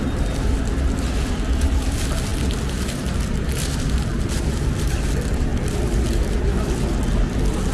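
Busy street ambience: a steady low rumble of road traffic with faint background voices.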